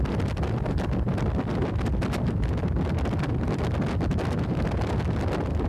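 Motorcycle riding at road speed with wind buffeting hard on the handlebar-mounted camera's microphone, gusting unevenly over a steady low rumble of engine and road.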